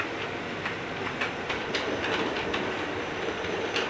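Model train running on the layout's track: a steady running noise with irregular light clicks from the wheels on the rails.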